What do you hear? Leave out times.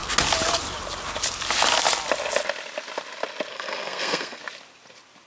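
A blade chopping into banana plant stems.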